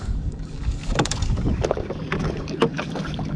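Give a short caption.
Wind and water noise aboard a bass boat.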